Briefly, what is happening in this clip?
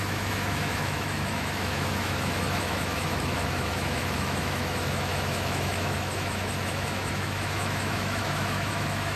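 Reinforce soybean thresher running steadily under load while threshing soybeans: a constant, even machine drone with a low engine hum beneath it.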